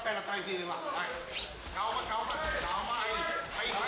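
Men's voices talking over the arena, with dull low thuds from about halfway through.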